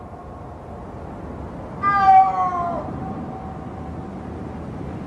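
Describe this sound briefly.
A snow leopard calling in the mating season, the call adult snow leopards give to each other only at that time of year.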